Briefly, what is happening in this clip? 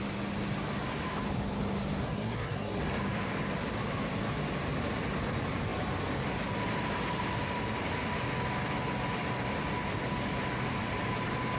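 Steady tyre and engine noise inside a car's cabin cruising on a concrete highway, with a low drone.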